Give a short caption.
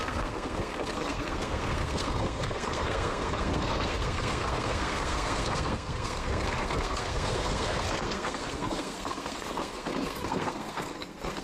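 Mountain bike rolling fast down a rocky trail: tyres crunching over stones and the bike rattling, with irregular knocks and clatter.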